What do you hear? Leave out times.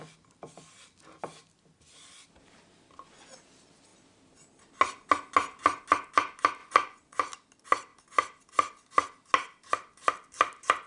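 Chef's knife thinly slicing garlic cloves on a wooden chopping board.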